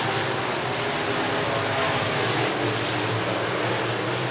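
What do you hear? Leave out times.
A pack of IMCA Sport Mod dirt-track race cars at racing speed, their V8 engines blending into a steady drone that swells slightly and eases as the cars come round.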